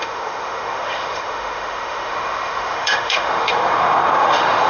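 Metal ladle scooping stew out of a cast-iron Dutch oven, with two sharp clinks about three seconds in and a lighter one just after, over a soft steady hiss.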